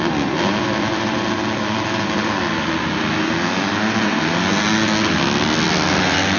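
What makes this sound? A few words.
motorcycle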